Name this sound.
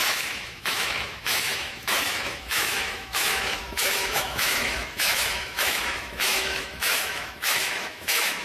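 bottle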